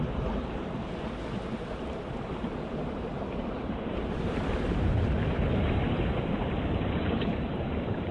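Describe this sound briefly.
Wind and sea waves.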